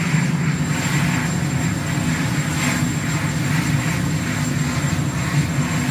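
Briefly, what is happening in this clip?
Marine One, a Sikorsky VH-3D helicopter, running on the ground with its turbines at idle: a steady low hum under a rushing whine, with a thin high whistle held throughout.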